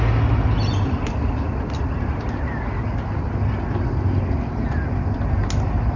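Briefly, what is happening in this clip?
Crimson rosellas husking seed on a railing: a scatter of short, sharp beak clicks over a steady low rumble.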